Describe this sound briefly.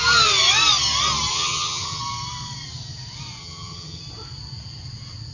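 Micro FPV drone's motors and propellers whining, several pitches rising and falling together with the throttle.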